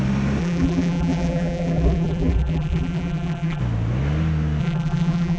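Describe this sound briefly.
Motorcycle engine running under way at road speed with wind rush on the microphone.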